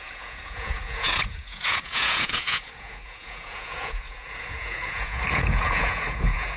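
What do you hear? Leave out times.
Wind gusting over a GoPro's microphone on a kayak's deck, with small waves washing on the sand and a handful of sharp knocks on the hull or camera mount.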